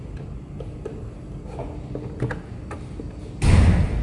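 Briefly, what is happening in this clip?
Handling of a small plastic receipt printer: a few light clicks as a cable is plugged in and the cover is handled.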